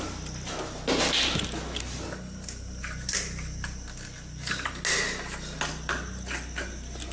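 An old plastic wall tap twisted by hand: a series of separate clicks and short scrapes from its handle, with a sharp click about five seconds in. No water runs from it.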